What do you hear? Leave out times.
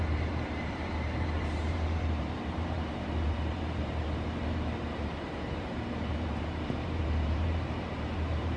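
Trains running in a station trainshed: a steady low rumble.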